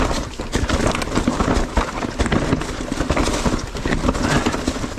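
Mountain bike riding fast through a rock garden, its tyres and frame knocking over the rocks in a rapid, irregular clatter over a steady low rumble.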